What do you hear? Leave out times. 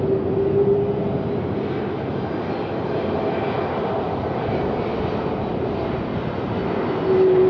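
Jet airliner's engines running.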